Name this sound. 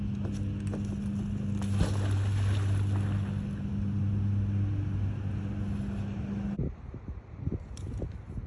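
engine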